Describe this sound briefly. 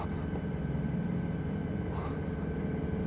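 A steady low mechanical drone.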